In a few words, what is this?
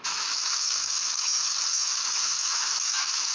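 frying pan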